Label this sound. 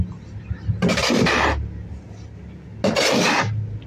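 shovel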